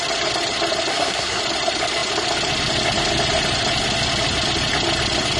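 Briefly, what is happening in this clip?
Datsun A12 four-cylinder engine running at idle with a knock that sounded like a rod knock. It was traced to a loose crank pulley wobbling on its backed-out bolt.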